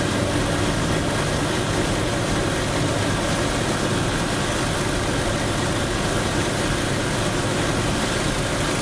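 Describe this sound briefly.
Steady road noise inside a car cruising on a freeway: engine hum and tyre rumble, unchanging throughout.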